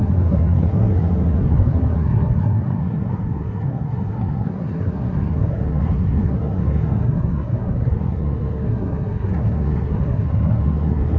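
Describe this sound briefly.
A NABI 40-SFW transit bus's Caterpillar C13 diesel engine and ZF Ecomat six-speed automatic transmission, heard from the rear seat inside the bus while it drives. The engine's deep drone swells and eases several times, and there is no transmission howl.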